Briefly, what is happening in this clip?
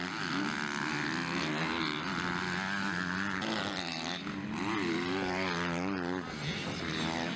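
Motocross dirt bike engines revving up and down as the bikes race. Several engine notes overlap and waver in pitch throughout.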